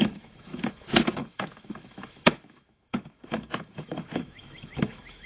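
Hard plastic dog-bath tub being pressed down onto its stand: a string of sharp, irregular knocks and clicks as the plastic bumps the frame and its clips snap into place.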